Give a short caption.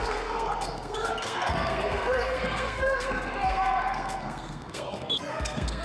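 A basketball being dribbled and bouncing on a hardwood gym floor during play, with several indistinct voices of players and spectators calling out throughout.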